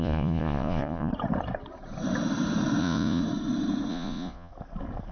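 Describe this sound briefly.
A scuba diver breathing through an open-circuit regulator underwater.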